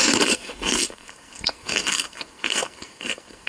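Crunching and chewing of freeze-dried cotton candy Peeps, brittle and hard like styrofoam. Irregular crunches come about twice a second, loudest near the start and softer toward the end.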